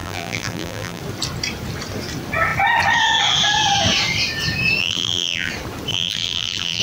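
A bird crowing twice, starting about two and a half seconds in. The first call is about three seconds long and the second about two, and each ends in a falling slur.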